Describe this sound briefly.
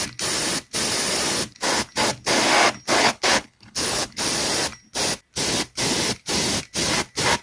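Harder & Steenbeck Infinity CR Plus airbrush with a 0.3 mm nozzle spraying acrylic paint, a steady hiss of air and paint.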